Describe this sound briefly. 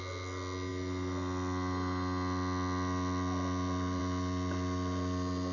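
Tattoo machine running while lining practice skin, a steady hum.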